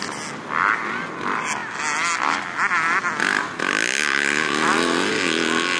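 Yamaha YZ250F four-stroke single-cylinder motocross bike engine revving up and down, its pitch rising and falling over and over as the throttle is worked. It gets louder from about three and a half seconds in.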